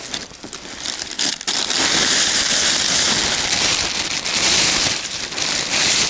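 Large plastic bag rustling and crinkling as it is handled close up, with louder crackling bursts about a second in, around four and a half seconds in and near the end.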